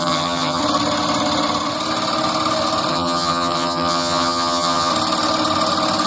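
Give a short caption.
A machine's motor running at a steady speed with a constant hum.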